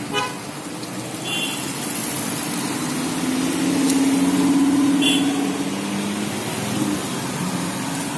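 A Lamborghini supercar engine running low in pitch as it drives past. It grows loudest about three and a half to four and a half seconds in, then fades. Brief horn toots from the surrounding traffic come twice.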